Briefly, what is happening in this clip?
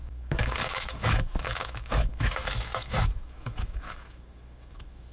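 Hands squeezing, stretching and pressing an inflated brown jelly slime with honeycomb sponge pieces mixed in, making sticky crackling and popping clicks in quick irregular runs.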